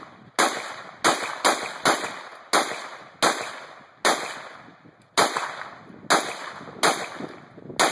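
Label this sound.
rifle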